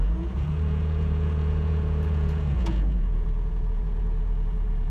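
Bobcat skid-steer loader's engine running under high-flow hydraulic load as the SGX60 stump grinder's 27-inch cutter wheel spins up in the air. A louder steady drone from about one to three seconds in, then the engine settles back to a steady run.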